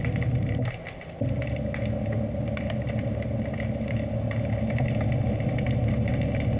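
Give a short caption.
Small ROV's electric thruster motors humming steadily, heard underwater, with scattered sharp clicks.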